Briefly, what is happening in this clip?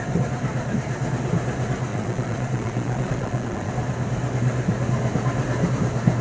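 Diesel-hauled passenger train running, heard from on board: a steady rumble of wheels and running gear over a low hum, with a thin high whine rising slowly in pitch throughout.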